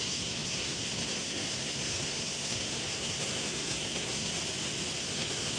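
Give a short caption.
Large terraced waterfall: a steady, loud rush of falling water, an even hiss with no breaks.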